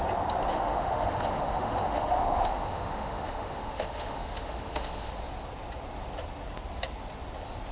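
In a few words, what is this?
hand tools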